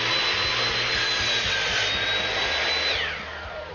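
Electric miter saw running at full speed as its blade cuts through a pine 2x2 board, a high steady whine over the rasp of the cut. About three seconds in the motor is switched off and winds down with a falling whine.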